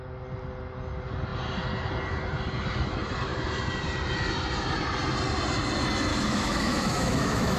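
Airbus A320neo's Pratt & Whitney geared turbofan engines on final approach, growing steadily louder as the airliner comes closer. The engines give a steady whine, and its tones slide down in pitch in the second half as the aircraft passes close by.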